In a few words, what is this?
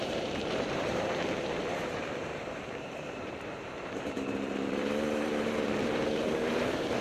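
dirt bike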